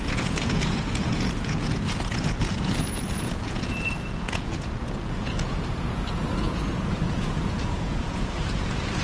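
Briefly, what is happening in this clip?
Street traffic on rain-wet roads.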